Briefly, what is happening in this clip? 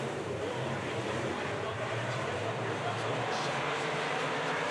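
A field of USRA A-Modified dirt-track race cars racing around the oval, their V8 engines running loud and steady throughout.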